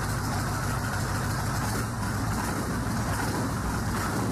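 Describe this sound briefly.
Cruiser motorcycle engine idling steadily just after being started. Its charging system is charging the battery well, at about 14.3 volts.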